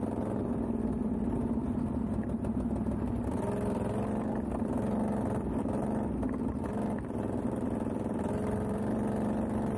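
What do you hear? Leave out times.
Can-Am XMR ATV's V-twin engine running at low to moderate revs, its pitch wavering up and down with the throttle.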